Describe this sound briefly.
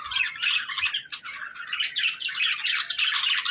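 A flock of budgerigars chattering, with dense overlapping chirps and warbles.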